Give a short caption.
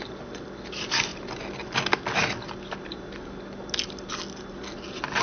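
Close-miked chewing of a McDonald's Big Mac: soft, wet chewing throughout.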